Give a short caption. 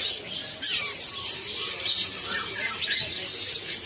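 Many caged songbirds chirping and twittering together in short, high-pitched overlapping calls.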